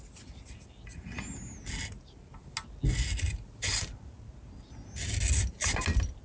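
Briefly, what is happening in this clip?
Nut slot files rasping back and forth in the string slots of a new guitar nut, in short bursts of quick strokes with pauses between. The slots are being widened with progressively wider files.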